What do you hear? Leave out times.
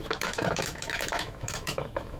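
Labrador retriever and Doberman puppy mouthing and play-biting each other.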